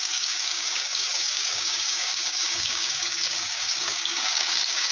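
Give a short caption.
Pangas fish steaks sizzling steadily in hot mustard oil in a kadhai while more pieces are laid in one at a time.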